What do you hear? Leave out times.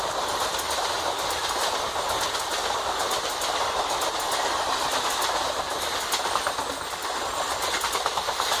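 An express passenger train hauled by a WAP-7 electric locomotive passes at speed.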